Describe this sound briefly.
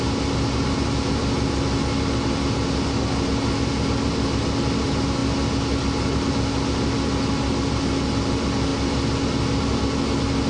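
Cummins ISL straight-six diesel engine of a New Flyer D40LF city bus idling steadily, heard from inside the passenger cabin as a constant low hum with no revving.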